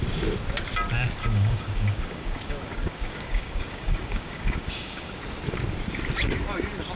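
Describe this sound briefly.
Sailing dinghy under way: water washing along the wooden hull and wind on the microphone.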